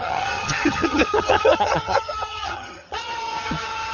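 Men laughing over a long, steady high-pitched tone that breaks off briefly about three seconds in and then resumes.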